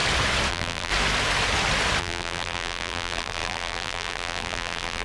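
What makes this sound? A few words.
water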